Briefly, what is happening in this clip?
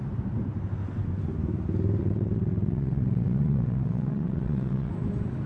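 City street traffic: cars and a bus running past close by, a continuous low engine and tyre rumble that swells several times as vehicles go by.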